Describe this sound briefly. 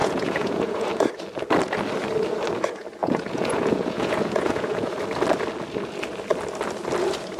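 Downhill mountain bike running fast over a dirt and gravel trail: a constant rumble of knobby tyres on loose ground, with frequent rattles and knocks from the bike and wind buffeting the microphone of a camera riding along.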